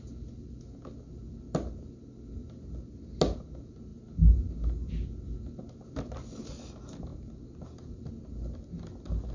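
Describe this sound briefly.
A cardboard product box being handled and opened by hand: scattered tearing, scraping and rustling of the packaging.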